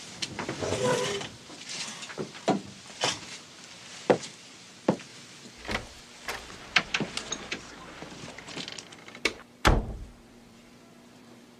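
A chair shifting, then footsteps and small knocks as someone crosses a room and works a door, which shuts with a deep thud about ten seconds in.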